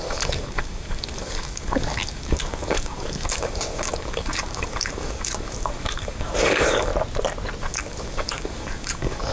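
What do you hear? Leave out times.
A person chewing and eating rice and curry by hand, close to the microphone: a steady run of wet mouth clicks and smacks, with a few louder ones.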